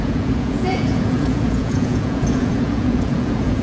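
A steady low hum fills the room, with a short spoken word in a woman's voice about a second in.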